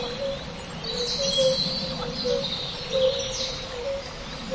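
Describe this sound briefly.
Natural outdoor ambience: many birds chirping and calling, some in quick high runs, over a steady background chorus of rapid low pips.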